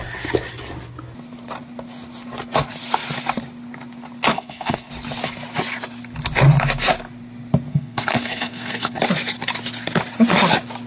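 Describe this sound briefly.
A parcel being opened and its packaging handled: irregular clicks and knocks with short stretches of tearing and rustling plastic or cardboard, and a faint steady hum under most of it.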